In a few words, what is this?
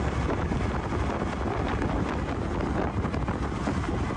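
wind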